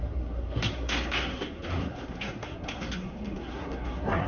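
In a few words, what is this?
oven door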